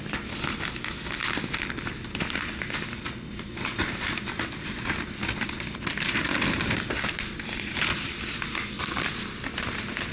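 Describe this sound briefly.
Newspaper pages rustling and crinkling as the sheets are handled and turned.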